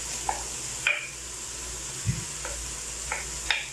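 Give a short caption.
Raw minced meat tipped into hot oil and fried onions in a nonstick pot, frying with a steady sizzle. A wooden spoon knocks and scrapes the last of the mince off the bowl in a string of short taps.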